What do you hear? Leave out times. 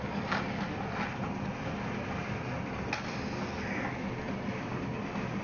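A wooden safety match struck on the side of a matchbox.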